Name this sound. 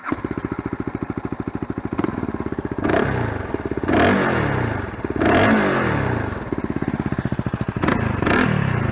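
motorcycle exhaust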